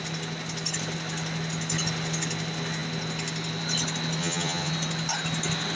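Snack-food production line machinery running with a steady low hum and a thin high whine, with a few faint clicks.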